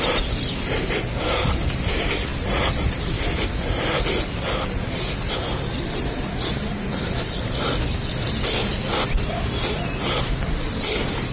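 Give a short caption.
Small birds chirping.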